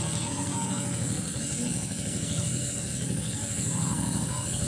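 Steady background ambience: a low rumble with a faint, steady high-pitched drone above it.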